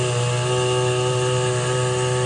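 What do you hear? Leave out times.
Bourke 30 engine running at a steady speed, a constant low, even buzz.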